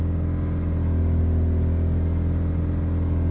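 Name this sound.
car engine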